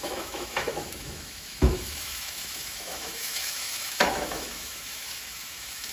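Sliced mushrooms sizzling in a hot frying pan with a little fat, stirred, with a few sharp knocks of a utensil against the pan, the loudest about one and a half seconds in.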